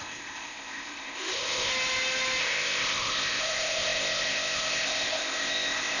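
Electric brushless motor (Cobra 2814, 2100 kV) spinning an APC 6x5.5 propeller on an FPV flying wing, heard from the onboard camera as the wing is launched and climbs: it starts suddenly just after the start, jumps to a higher whine about a second in, then climbs in two more small steps, with rushing air underneath.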